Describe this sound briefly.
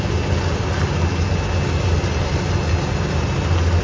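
Giant river prawns sizzling in their juices in a frying pan over a steady low hum, with a few light clicks of a spatula against the pan.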